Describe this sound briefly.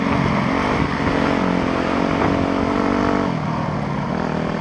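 Yamaha YZ250F's four-stroke single-cylinder engine running under throttle, revving up and down through the gears.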